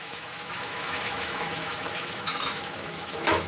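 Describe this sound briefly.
Beaten egg sizzling as an omelette fries on a hot flat griddle (tawa), with a spatula scraping and knocking against the pan a few times.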